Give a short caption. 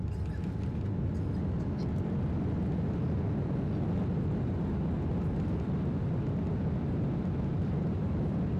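Loud, steady roar inside the cabin of a Boeing 787-9 during its landing rollout.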